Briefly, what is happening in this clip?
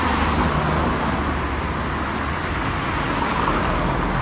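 Road traffic: cars passing one after another, a steady wash of tyre and engine noise that swells and eases several times, with a low engine rumble underneath.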